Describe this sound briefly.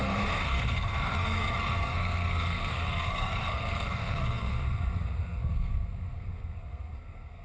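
Porsche Boxster S flat-six engine pulling up a winding hill road under heavy tyre and wind noise. Its revs rise and fall several times as it accelerates and eases off.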